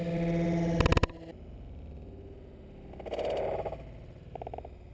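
A model plane's engine running steadily, then a loud crash about a second in as the plane flips over and slams upside down onto asphalt; the engine stops right after the impact.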